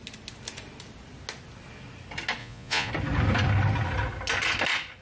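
Small clicks and light metallic taps of hoop earrings being handled and fastened. A muffled rustle of handling close by comes in the middle, and a cluster of sharper clicks comes near the end.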